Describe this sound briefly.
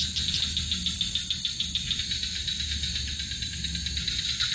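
Night insects, crickets or katydids, chirring in a fast, even pulsing trill with a steadier high hiss behind it.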